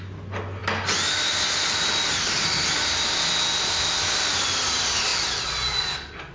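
Cordless drill with a socket extension spinning the scissor lift's screw drive, running the press's lower pressure plate up towards the top plate: a steady, high motor whine whose pitch sinks a little as the press takes up load near the end, then cuts off about six seconds in.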